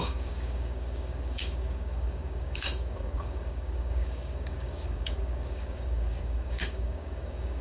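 Titanium frame-lock flipper knife, a Shirogorov 111 copy, being flicked open and shut with gloved hands. It gives sharp metal clicks as the blade fires out and locks, and as it snaps closed: four clear clicks a second or more apart, the loudest about three seconds in.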